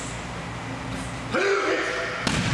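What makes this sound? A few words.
shout and fall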